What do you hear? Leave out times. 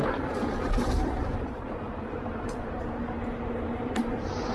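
Inmotion V10F electric unicycle being ridden, with wind on the helmet microphones and a faint steady motor whine.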